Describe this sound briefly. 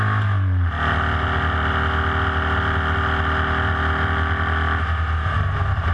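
In-car sound of a Formula Vee's air-cooled Volkswagen flat-four racing engine running hard at a steady high pitch.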